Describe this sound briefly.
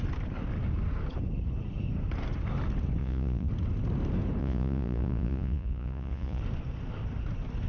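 Wind buffeting the microphone: a loud, steady rumbling rush with small rises and dips.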